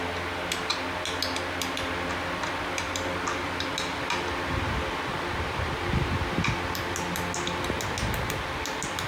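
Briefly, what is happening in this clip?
Small plastic LEGO pieces clicking and tapping as they are handled and snapped together, heard through a laptop's speakers, with irregular light clicks over a steady low hum.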